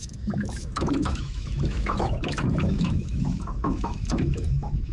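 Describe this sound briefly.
Water lapping and sloshing against an aluminum boat hull, with small irregular knocks and splashes.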